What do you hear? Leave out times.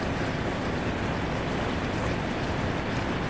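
Water rushing steadily through a partly opened sluice gate, churning white below it as the waterway is drained.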